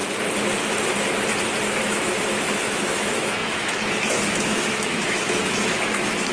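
Kitchen tap running steadily into the sink while hands are washed under it.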